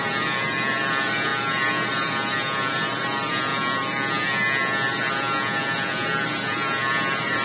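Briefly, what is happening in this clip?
Cordless electric dog hair clipper running with a steady buzz as it clips through thick curly fur.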